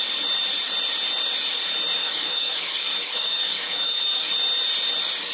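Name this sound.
hair dryer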